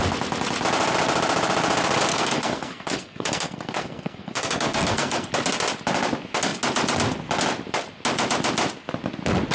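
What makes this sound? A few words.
machine gun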